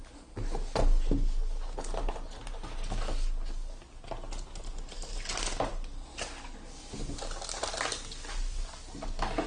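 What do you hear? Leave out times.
Foil wrappers of trading-card packs crinkling and tearing as they are unwrapped and handled, with irregular rustles and light knocks of card boxes on the table.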